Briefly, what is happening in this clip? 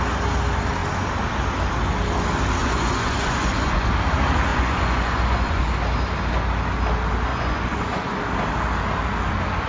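Caterpillar hydraulic excavator's diesel engine running as it digs and loads soil: a steady low rumble that swells and eases, with a faint tone coming and going.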